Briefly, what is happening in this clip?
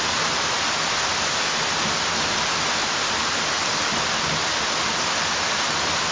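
Steady rain falling on a swimming pool: an even hiss of many drops hitting the water, unchanging in level.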